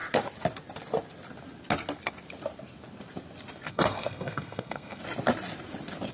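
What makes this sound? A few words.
knocks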